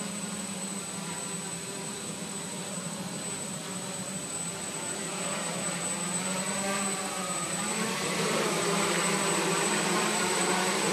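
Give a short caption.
Electric quadcopter's brushless motors and propellers buzzing steadily in flight, the pitch drifting up and down with throttle.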